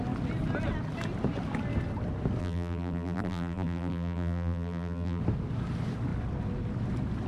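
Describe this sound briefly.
Wind buffeting an action camera's microphone over open water, a steady low rumble, with water lapping and splashing around a kayak.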